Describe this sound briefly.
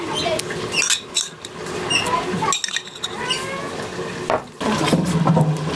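Kitchen clatter of dishes and cutlery around a pan.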